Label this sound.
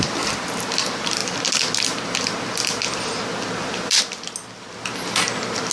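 plastic packet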